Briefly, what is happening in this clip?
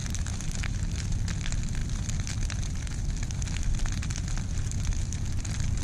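Brush pile of tree limbs burning, crackling and popping steadily over a low rumble.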